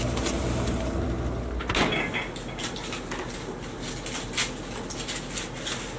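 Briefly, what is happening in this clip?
Someone rummaging in a refrigerator: things are handled on the shelves with scattered clicks and rustles over a low hum.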